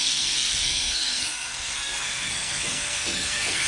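A steady, loud, high hiss, like air or spray escaping under pressure, that drops back about one and a half seconds in.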